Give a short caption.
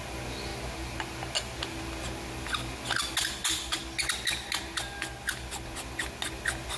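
Threaded metal suppressor tube sections being screwed together by hand.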